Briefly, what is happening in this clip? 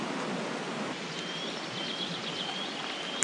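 Steady rush of flowing river water.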